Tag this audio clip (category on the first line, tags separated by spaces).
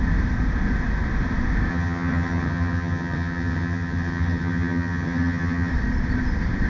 Soundscapes > Nature
soundscape raspberry-pi data-to-sound phenological-recording sound-installation natural-soundscape field-recording alice-holt-forest artistic-intervention nature modified-soundscape Dendrophone weather-data